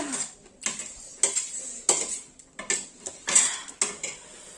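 Close-up mukbang eating noises: a series of about eight short, sharp crunching and clattering bursts as spicy singju is chewed and handled on steel plates, after a brief voiced exclamation at the very start.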